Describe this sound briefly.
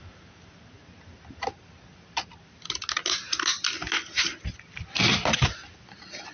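Cordless screwdriver running in short bursts, backing screws out of a plastic upright vacuum cleaner housing, with clicks and rattles of the plastic parts being handled between bursts.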